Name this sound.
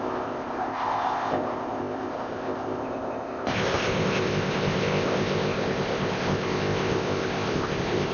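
floodwater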